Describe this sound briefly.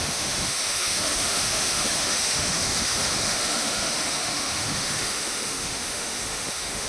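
Waterfall pouring down a rock face into a rocky stream.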